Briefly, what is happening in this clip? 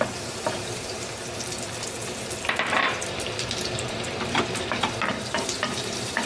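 Butter sizzling in a hot nonstick wok, the sizzle building and getting louder as the butter melts and foams. Frequent light taps and scrapes of a wooden spatula stirring against the pan.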